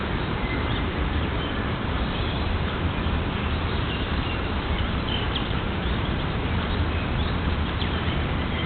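Steady hiss and low hum from a trail camera's microphone, with faint, short bird chirps scattered through it.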